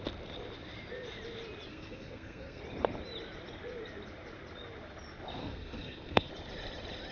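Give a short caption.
Open-air background with small birds chirping, and three sharp clicks spread through it.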